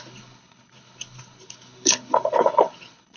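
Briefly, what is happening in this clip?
A gray squirrel rummaging in a plastic tub of acorns.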